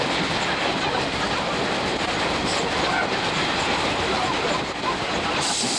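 A train running along the track, heard from inside a passenger coach of the SL Mooka steam train: a steady, dense rumble of the wheels on the rails. A brief hiss comes near the end.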